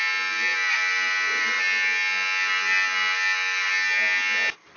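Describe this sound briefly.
Electric hair trimmer buzzing steadily as it is run over the scalp, shaving the head down to the skin.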